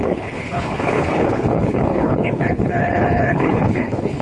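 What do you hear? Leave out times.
Wind buffeting the microphone and sea waves washing and breaking over rocks, a steady rushing noise, with indistinct voices over it at times.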